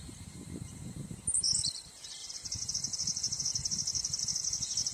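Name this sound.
insect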